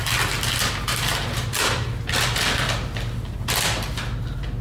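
Paper rustling in a few short bursts as an envelope is handled and a letter pulled out and unfolded, over a low steady hum.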